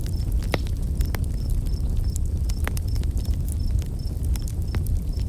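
Night nature ambience of crickets chirping in a quick, regular rhythm, about three chirps a second, with scattered sharp ticks and a faint steady low rumble underneath.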